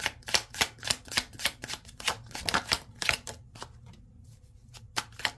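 A deck of tarot cards being shuffled overhand by hand, the cards flicking and tapping together in quick strokes about four a second. The shuffling stops about three seconds in, then a few more strokes come near the end.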